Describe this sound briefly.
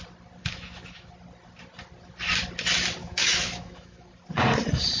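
Hands rustling and scraping yarn and a knitted piece against a wooden knitting loom in several short bursts.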